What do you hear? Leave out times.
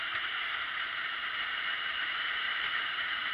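Steady rush of wind and running noise from a motorcycle riding along a road, picked up by a camera mounted on the bike.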